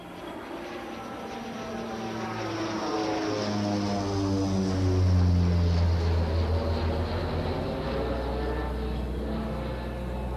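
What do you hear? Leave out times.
An airplane flying past.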